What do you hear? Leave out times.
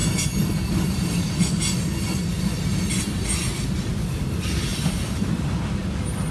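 Freight train cars, covered hoppers and boxcars, rolling past close by with a steady rumble of wheels on rail.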